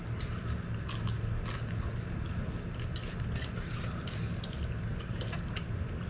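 Close-up chewing and biting of spicy instant noodles stir-fried with purslane, with many small wet clicks and smacks throughout. A steady low hum runs underneath.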